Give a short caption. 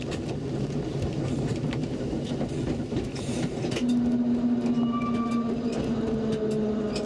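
Seaton Tramway narrow-gauge electric tram car running along the track, heard from the driver's cab: a steady rumble with wheels clicking over the rails and a whine from the drive that rises slightly in pitch.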